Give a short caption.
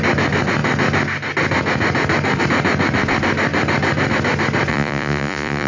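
Spirit box (ghost box) radio sweeping through stations: continuous loud static chopped into rapid, even pulses.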